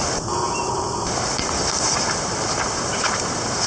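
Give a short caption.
Footsteps on wood-chip mulch while walking.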